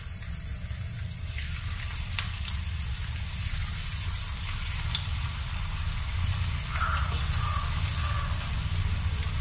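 Batter-coated bitter gourd pieces sizzling in hot oil as they are dropped in, with scattered small pops. The sizzle swells about a second in and grows as more pieces go in.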